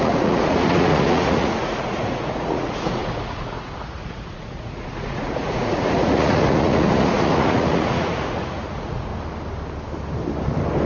Jiayo, Koto island - In the beach
In the beach, Sound of the waves
Zoom H2n MS +XY